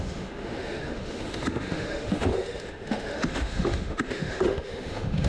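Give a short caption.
Wind rushing over the microphone and the rattle of a mountain bike being ridden over rough ground.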